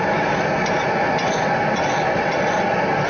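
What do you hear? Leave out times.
Metal spatula scraping and stirring pav bhaji on a large flat iron griddle, with scattered light clicks of the blade on the iron, over steady street noise.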